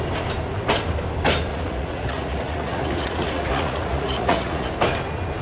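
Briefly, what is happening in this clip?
Freight train hopper wagons rolling past close by: a steady wheel-on-rail rumble with frequent irregular sharp clicks from the wheels on the rails.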